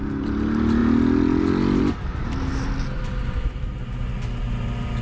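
Motorcycle engine accelerating, its pitch rising for about two seconds, then cut off abruptly. A different motorcycle's engine follows, running steadily at a lower pitch over road and wind noise.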